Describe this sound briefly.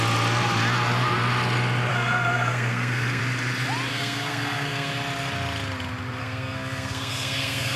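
Four-wheeler ATV engine running steadily.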